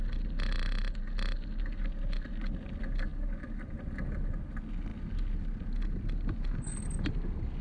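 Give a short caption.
Steady wind rush and low rumble on the microphone of a bicycle-mounted camera while riding over pavement, with scattered clicks and knocks through it.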